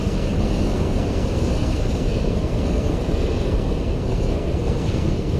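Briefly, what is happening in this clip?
Steady wind rumble on a helmet-mounted action camera's microphone at riding speed, mixed with the running engines of a column of motorcycles and the rider's scooter.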